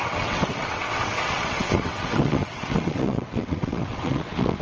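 Distant John Deere combine harvesters running while harvesting corn, heard as a steady rushing noise, with wind buffeting the microphone in gusts from about halfway through.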